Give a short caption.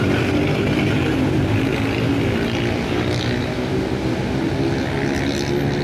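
Steady road-traffic noise from a busy multi-lane road.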